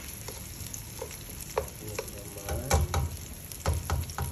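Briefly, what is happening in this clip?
Chopped red onion and garlic sizzling in oil in a nonstick wok, stirred with a spatula that clicks and scrapes against the pan.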